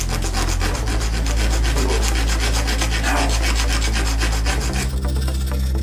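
A small hand file rasping back and forth in quick strokes on a thin piece of softened spring steel cut from an old handsaw blade. The filing stops near the end.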